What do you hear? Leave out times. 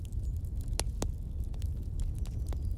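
A steel slotted spoon clicking and clinking against metal pots as boiled chicken pieces are lifted out of a pressure cooker and moved into a pan of gravy, over a steady low rumble.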